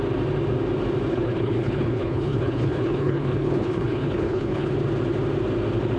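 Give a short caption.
John Deere 5085M tractor's four-cylinder diesel engine running at a steady speed, its pitch and loudness unchanging.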